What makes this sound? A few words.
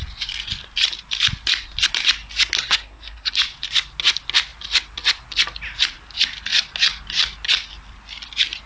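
sandpaper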